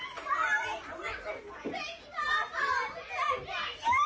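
A group of children's voices, many talking and exclaiming at once in excited, overlapping chatter, with no single voice standing out.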